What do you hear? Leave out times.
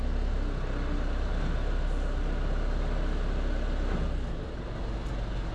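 Motorhome's truck engine running, heard from inside the cab as it drives off.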